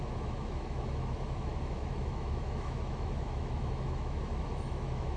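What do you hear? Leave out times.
Inside a moving Citybus double-decker bus: steady engine and road rumble under a loud air-conditioning hiss.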